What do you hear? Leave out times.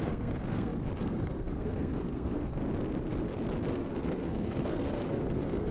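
Yamaha XTZ Crosser 150 motorcycle being ridden, its single-cylinder engine running under wind rushing over the microphone.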